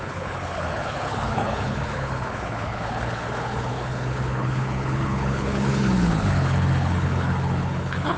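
Cars passing on the street below, their engine and tyre hum swelling as they go by, with the hum dropping in pitch as one vehicle passes about five and a half seconds in. A few quick clicks near the end.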